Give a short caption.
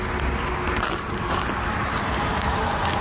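4-inch aerial firework shell fired from a mortar tube.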